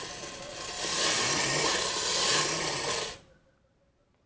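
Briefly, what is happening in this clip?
Clockwork motor of a tin wind-up robot dog toy running down as it walks.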